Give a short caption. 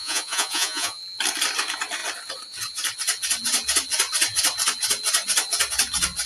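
A small plastic sachet of black salt being shaken and rubbed over a steel bowl.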